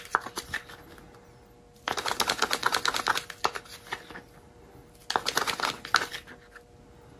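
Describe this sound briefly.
Paint being stirred with a stick in a small plastic cup, thinned with water.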